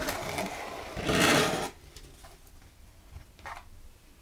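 A cardboard mailer box being opened: the lid's tab is pulled from its slot and the cardboard scrapes and rubs, loudest about one and a half seconds in. After that come faint rustles.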